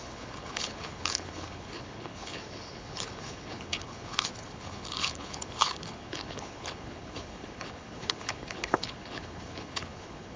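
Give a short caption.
A person chewing raw lettuce leaves.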